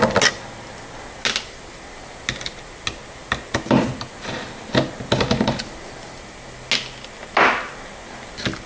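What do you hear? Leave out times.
Irregular small clicks, taps and short scrapes of a screwdriver working screws out of the metal heatsink bracket on a subwoofer plate-amplifier circuit board.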